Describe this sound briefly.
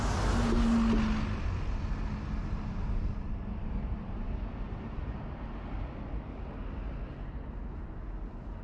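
A car passes close by.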